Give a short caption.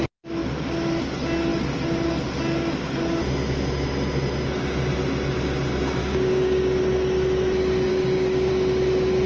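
Longer Ray5 10 W laser engraver raster-engraving: a steady fan hum under the stepper motors' whine, which switches on and off in short pulses as the head sweeps back and forth.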